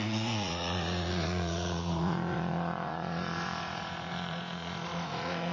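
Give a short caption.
Classic Mini race cars' BMC A-series four-cylinder engines running hard as the cars circulate.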